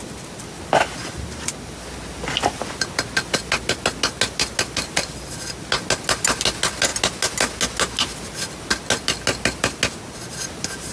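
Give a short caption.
A hand trowel scoops loose potting mix and pours it into a plastic plant pot, with gritty rustling and scraping and one sharp click.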